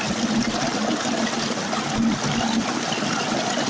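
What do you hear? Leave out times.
Small stream splashing down a little cascade over rocks: a steady rush of water, with a few brief louder moments.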